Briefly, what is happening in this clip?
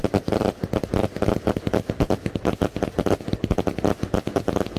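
Fireworks barrage firing a rapid, continuous string of bangs and crackles as the shells go up and burst.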